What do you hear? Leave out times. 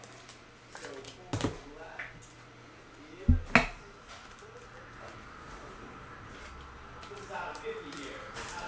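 Trading cards being handled on a table: scattered sharp taps and clicks as cards and packs are set down and squared up.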